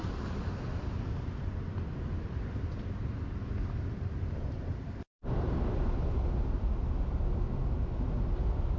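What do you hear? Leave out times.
Steady running noise of a moving vehicle: a low rumble with an engine hum.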